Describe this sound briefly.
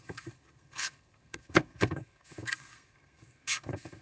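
Chef's knife chopping cilantro on a cutting board.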